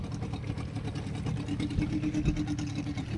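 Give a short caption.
A fishing boat's engine running steadily, a continuous low hum.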